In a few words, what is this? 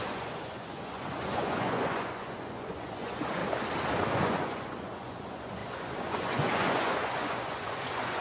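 rushing noise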